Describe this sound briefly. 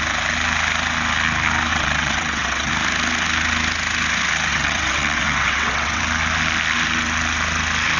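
Bell OH-58D Kiowa Warrior helicopter running on the ground: its turbine engine gives a steady whine over the low, pulsing beat of the turning main rotor.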